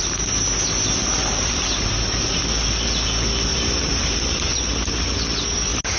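Small twig campfire burning, with two sharp crackles about four and a half and five seconds in. Behind it is a steady high insect drone and a low rumble.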